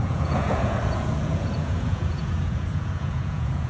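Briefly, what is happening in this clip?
Road traffic: a steady low rumble.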